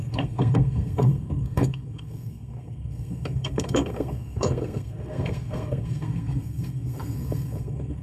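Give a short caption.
Hand tools clicking and knocking against metal, in scattered irregular strikes, during work on a van's clutch hydraulics. A steady low hum runs underneath.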